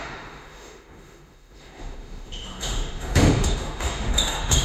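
A table tennis ball bouncing several times from about halfway in, each bounce a light click with a short high ping.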